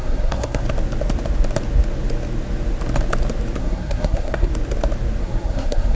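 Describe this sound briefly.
Computer keyboard typing: quick, irregular key clicks throughout, over a low steady hum.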